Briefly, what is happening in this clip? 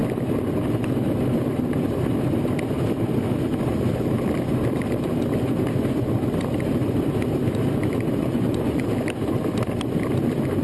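Marshall steam roller travelling along the road: a loud, steady running rumble with no letup.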